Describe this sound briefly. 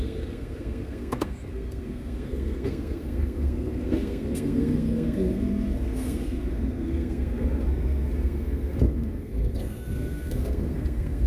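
Car being driven, steady low engine and road rumble with a few sharp knocks.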